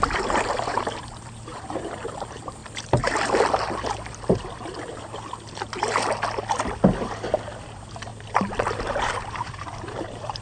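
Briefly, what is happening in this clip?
Kayak paddle strokes.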